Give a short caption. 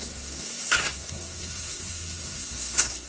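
Ground pork frying in a metal wok: a metal spatula scrapes and clacks against the pan as the meat is stirred, over a sizzle.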